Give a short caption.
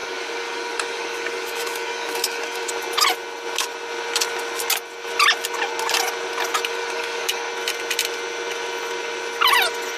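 Hands working plastic and rubber intake pipes and connectors in a car's engine bay: scattered clicks, taps and short squeaky rubs, over a steady faint hum.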